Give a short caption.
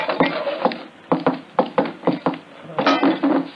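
Irregular clatter of tableware: knocks and clinks of dishes, cutlery and a pan, several of them ringing briefly.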